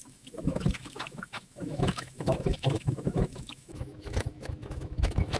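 A knife knocking and cutting into a hard-skinned winter squash (kara kabak): irregular thuds and cracks, the loudest near the end.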